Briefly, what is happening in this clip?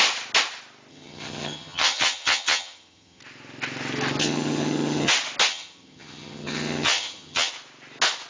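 Handgun shots fired in strings: about twenty sharp reports, some single and some in quick runs of two to four.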